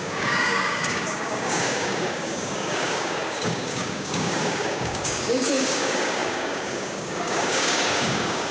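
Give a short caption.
Squash ball struck by racquets and slamming into the court walls in rallies: repeated sharp thuds that echo in the enclosed court.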